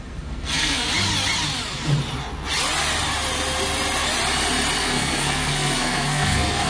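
Ryobi power drill boring a hole through a wooden base with a one-inch paddle bit. It starts about half a second in, pauses briefly, then runs steadily until it stops near the end.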